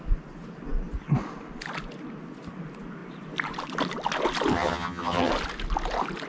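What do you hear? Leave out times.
Hooked trout splashing and thrashing at the surface of a stream as it is played in close to the bank.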